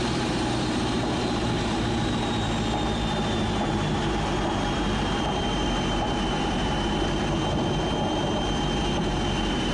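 Toyota Innova's 1KD turbodiesel engine running with loud road noise inside the cabin at highway speed as the car slowly eases off. A thin high whine falls gradually in pitch.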